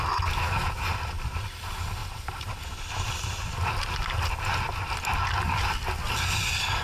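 Rumbling movement noise on a body-worn camera moving about with a dog scooter and harnessed dogs, with scuffs and rattles that get louder near the start and again about five and a half to six and a half seconds in.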